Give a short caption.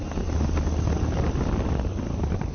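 Wind rushing over the microphone of a motorcycle riding at speed, with a steady low rumble underneath.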